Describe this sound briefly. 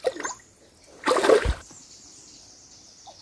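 Stream water splashing and trickling as hands work in the shallows and legs wade along the bank.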